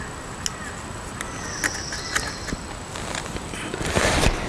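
Handling noises: a few light clicks, then a short rustle ending in a sharp knock about four and a half seconds in.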